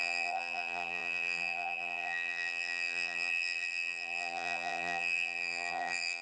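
Alishan Forest Railway narrow-gauge steam train rounding a curve, its wheels squealing in several steady high-pitched tones over the rumble of the train.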